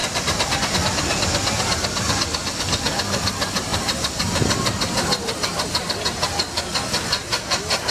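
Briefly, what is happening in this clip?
Steam road vehicles in a rally parade passing close by, among them a Sentinel steam waggon.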